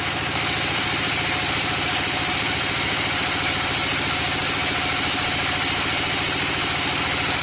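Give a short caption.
Sawmill band saw running steadily, its blade cutting lengthwise through a mahogany log under a continuous machine drone.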